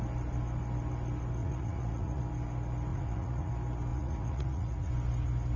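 Steady low electrical-sounding hum with hiss, and a faint, even, high-pitched pulsing tone above it; nothing starts or stops.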